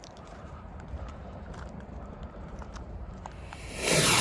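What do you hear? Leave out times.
Large firework rocket lifting off.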